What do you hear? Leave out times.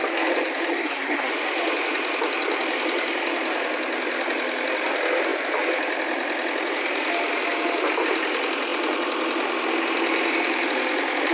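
JCB 3DX backhoe loader's diesel engine running steadily while the backhoe digs soil, with a few scattered knocks from the bucket and arm.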